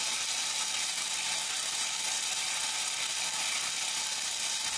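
Small electric corn puffing machine running steadily, its screw and die pushing out puffed corn with a continuous rattling, grinding mechanical noise over a faint steady hum.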